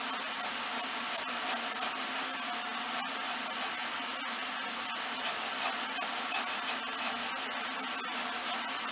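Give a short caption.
Small hacksaw blade held against a wooden spindle spinning on a lathe, the teeth scraping and rasping on the turning wood with little surges as the saw is worked, over the steady hum of the running lathe.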